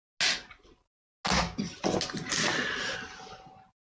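Puffing on a tobacco pipe while relighting it with a lighter, and blowing out the smoke. Two sharp puffs come about a second apart, then a couple of small clicks and a longer breathy exhale that fades out near the end.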